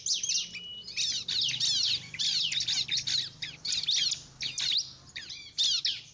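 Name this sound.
prinia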